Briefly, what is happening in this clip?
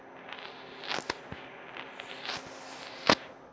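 Handling noise from a handheld camera being moved and bumped against a fabric couch: scattered clicks and soft knocks.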